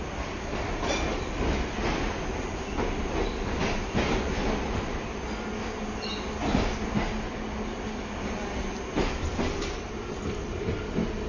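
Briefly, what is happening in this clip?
Piccadilly line 1973 Tube Stock train heard from inside the carriage while running: a steady rumble of wheels on rail with irregular clicks and knocks over the rail joints.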